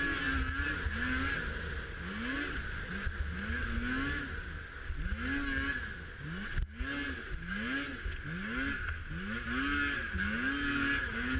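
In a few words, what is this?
snowmobile engine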